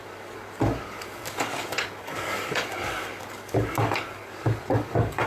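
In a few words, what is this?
bird on desk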